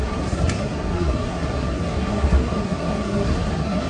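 Jet airliner taxiing, heard from inside the passenger cabin: a steady low rumble of the engines at taxi power with a constant hum over it.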